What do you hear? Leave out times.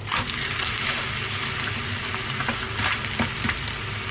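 Beaten egg frying as a thin sheet in a nonstick pan, with a light sizzle and a wooden spatula scraping and tapping the pan.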